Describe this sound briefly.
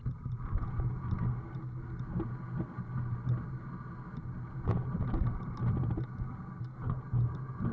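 Rattling and irregular knocks from a bike and its mounted camera jolting over a rough, stony dirt trail, over a steady low hum.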